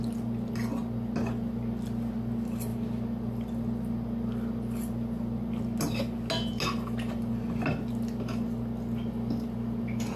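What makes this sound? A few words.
fork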